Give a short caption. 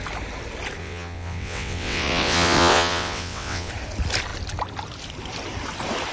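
Small waves washing onto a sandy beach, with wind rumbling on the microphone.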